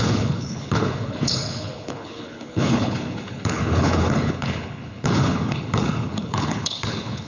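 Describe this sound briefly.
Basketball dribbled on a wooden sports-hall court: quick, irregular bounces, each with a short echo off the hall.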